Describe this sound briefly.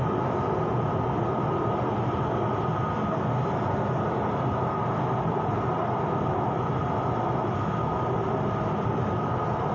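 BTS Skytrain electric metro train running steadily between stations, heard from inside the car: an even rumble and rush of running noise with a steady whine over it.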